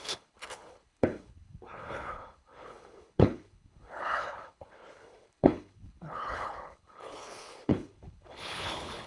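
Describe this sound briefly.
Heavy breathing and forceful exhales through a set of kettlebell deadlifts.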